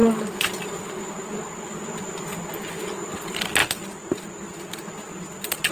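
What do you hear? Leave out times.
Dwarf honey bees buzzing steadily around their disturbed comb as it is cut from a bush. Several sharp clicks and snaps of twigs and the knife are scattered through it.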